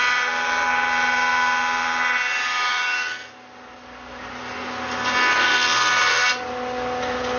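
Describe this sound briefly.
Jointer running, its motor a steady hum, with rough cutting noise in stretches as timber boards are planed across the cutterhead. The sound breaks off and starts again several times.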